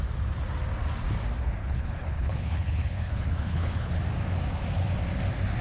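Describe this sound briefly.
Road traffic driving through an intersection on a slushy, snow-covered street: engines running and tyres hissing through wet slush over a steady low rumble.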